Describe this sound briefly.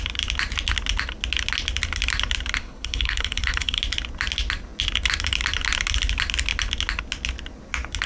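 Fast, continuous typing on a custom 60% mechanical keyboard with lubed and filmed Gateron Ink Black V2 linear switches, a full POM plate and GMK white-on-black keycaps. It is a dense run of key clacks with a few brief pauses.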